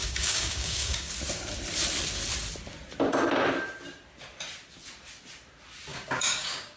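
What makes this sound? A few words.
wok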